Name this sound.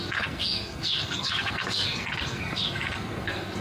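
bulbul chick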